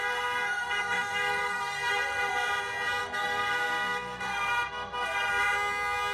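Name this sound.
car horn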